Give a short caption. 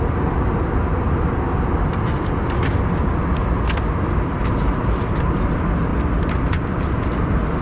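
Steady low rumble of an Airbus A321 airliner cabin, heard from a first-class seat.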